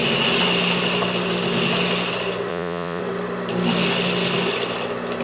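Industrial sewing machine stitching through layers of mask fabric in two runs: a longer one, then a pause of about a second, then a shorter burst that stops shortly before the end. A steady low motor hum carries on through the pause.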